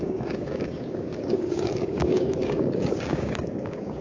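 Longboard wheels rolling on pavement: a steady rumble with scattered sharp clicks and knocks from the board over bumps and joints.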